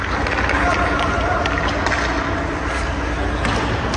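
Indoor ice rink sound: skate blades scraping on the ice and scattered sharp clicks of sticks and puck over a steady low hum, with faint distant voices.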